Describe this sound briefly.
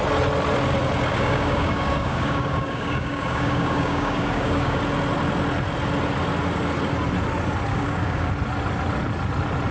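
1999 Ford New Holland TS100 tractor's turbocharged Genesis 5.0 L four-cylinder diesel engine running steadily as the tractor drives slowly and turns on gravel.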